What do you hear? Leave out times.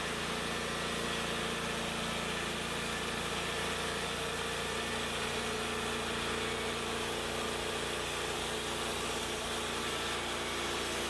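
TimberKing 1220 bandsaw mill running steadily, its engine under load as the band blade saws lengthwise through a mesquite log.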